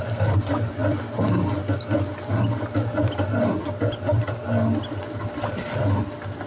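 Irregular rubbing and knocking as a handline with a hooked baby tuna is hauled in hand over hand into a small boat.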